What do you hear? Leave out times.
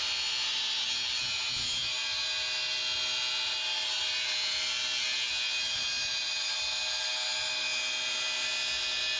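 Angle grinder with a cutoff wheel cutting steel: a loud, steady whine with grinding, held in the cut without a break.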